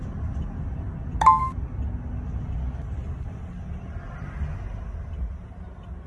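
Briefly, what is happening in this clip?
Low steady rumble inside a car cabin.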